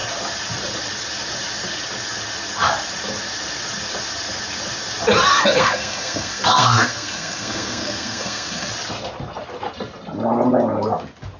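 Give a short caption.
Kitchen tap running steadily into a stainless steel sink while something is washed under it, with a few short knocks and clatters from things being handled in the sink.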